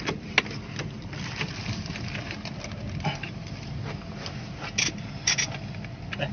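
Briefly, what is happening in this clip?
Metal hand tools clinking and knocking against the bolts of an excavator's track roller as it is unbolted from the undercarriage: irregular sharp clicks over a low steady hum.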